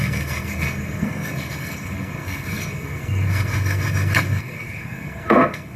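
Cloth rubbing and wiping over the steel blade of an axe made from a motorcycle brake disc, as it lies on a wooden block, then a single sharp knock about five and a half seconds in, the loudest sound.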